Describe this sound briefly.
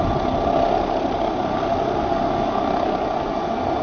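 Air ambulance helicopter running steadily on the ground.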